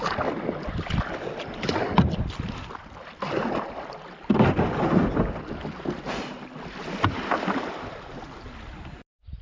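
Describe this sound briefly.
Sea kayak paddle strokes, the blades splashing and pulling through the water beside the hull, with wind on the microphone.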